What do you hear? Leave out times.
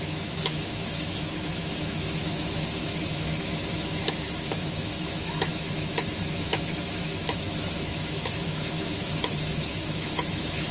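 A kitchen knife cutting through squash on a wooden cutting board, making short, sharp taps at an irregular pace, over a steady hiss and low hum.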